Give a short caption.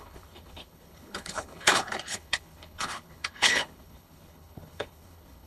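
Plastic countertop dishwasher being slid forward across a counter by hand: a series of short knocks and scrapes over a steady low hum.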